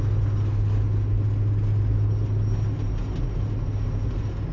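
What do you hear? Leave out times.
Steady low drone of a car's engine and tyres on a tarmac highway, heard from inside the cabin while cruising.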